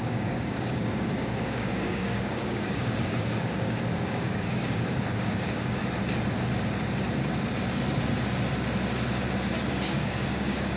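Kanto Railway Joso Line KiHa 0 series diesel railcar running, heard from inside the passenger cabin: a steady low drone of the underfloor diesel engine mixed with the noise of the wheels on the rails.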